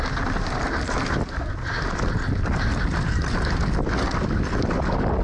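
Wind buffeting the action-camera microphone over a mountain bike descending an enduro trail, with the frame and tyres giving many small knocks and rattles.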